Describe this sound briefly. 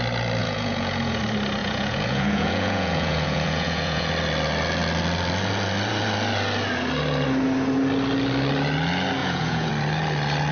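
A 4x4 off-road vehicle's engine running hard and revving up and down.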